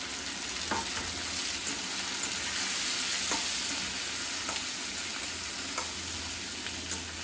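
Chopped tomatoes and shallots sizzling in hot oil in a stainless steel pan, stirred with a steel slotted spoon that clinks against the pan now and then.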